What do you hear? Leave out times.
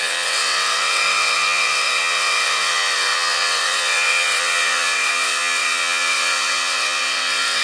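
A leaf blower running steadily, blowing a strong stream of air straight up: an even rushing of air with a steady high whine.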